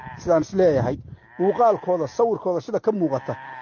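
Speech only: a man talking in a recorded voice clip, with short pauses between phrases.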